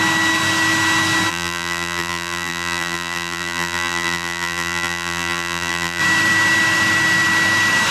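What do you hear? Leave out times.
1988 Numatic Henry HVR200 cylinder vacuum cleaner running steadily, its motor giving an even, high whine over a constant rush of suction air.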